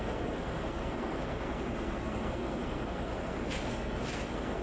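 Railway track-maintenance motor car's diesel engine idling, steady and loud, with an even low pulse. Two brief hisses come near the end.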